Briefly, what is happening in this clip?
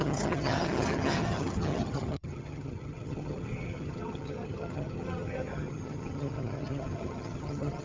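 Road and wind noise from riding in a moving vehicle, with voices in the background.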